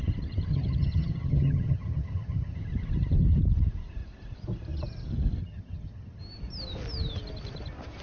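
Wind buffeting the microphone in irregular gusts, strongest about three and a half seconds in. Small birds sing over it, with short falling whistles and a rapid trill near the end.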